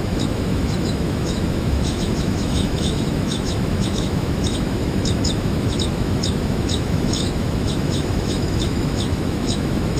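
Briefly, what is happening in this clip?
Tree swallows chirping.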